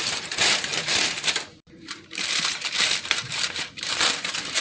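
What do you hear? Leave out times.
Aluminium foil crinkling and crackling as hands fold, press and crimp it into a closed packet.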